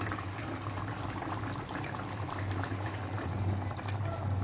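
Thick tomato and yogurt curry masala simmering in a pan, with many small bubbles popping and spluttering, over a steady low hum.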